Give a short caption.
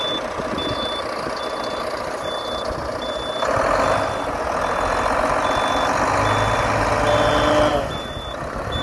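Iveco Trakker 410 hook-lift truck running with its diesel engine on while the hydraulic hook arm is worked, a high warning beeper pulsing evenly throughout.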